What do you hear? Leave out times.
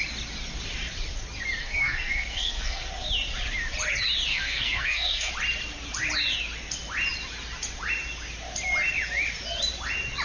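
Many birds singing in a nature ambience recording: high trills and quick chirps.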